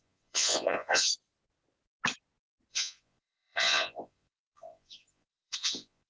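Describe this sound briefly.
Metal tongs clacking together and knocking against a cast-iron grill pan as a seared rack of meat is turned and positioned.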